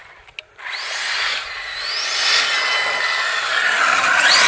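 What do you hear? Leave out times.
Electric motor of a 1/7-scale 4WD RC car whining in quick rising and falling sweeps as the throttle is worked, over a steady rushing noise of tyres on asphalt.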